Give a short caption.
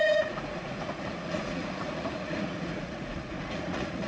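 Manx Electric Railway tram No 7 and its trailer running past on the roadside track.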